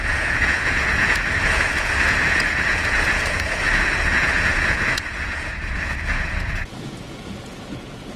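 Heavy rain and wind on a car driving along a wet road, with a steady hiss of rain and tyre spray over a low rumble. It drops off suddenly about six and a half seconds in to quieter rain and wind.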